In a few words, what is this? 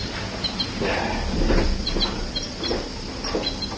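canary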